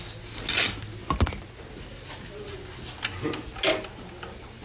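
A few scattered clicks and knocks from hands handling parts and wiring inside an open machine cabinet, over a faint steady low hum.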